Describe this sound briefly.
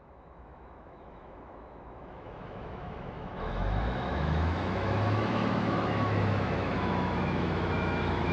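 Class 153 single-car diesel multiple unit approaching the platform.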